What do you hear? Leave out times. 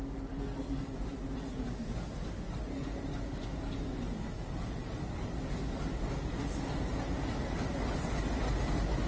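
Diesel locomotive hauling a passenger train into the platform.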